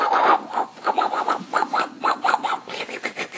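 A pet licking and eating from a small dish close to the microphone: a run of short scratchy strokes, several a second, that thin out and fade near the end.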